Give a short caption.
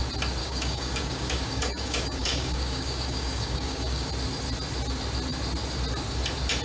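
Needle-nose pliers working on the front suspension behind a brake rotor, making short metal clicks and taps in two bursts, over a steady high-pitched whine and a low hum in the background.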